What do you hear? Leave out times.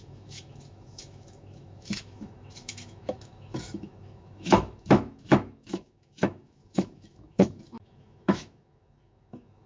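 Chinese cleaver chopping chilies on a thick wooden chopping block, each stroke a sharp knock of the blade on the wood.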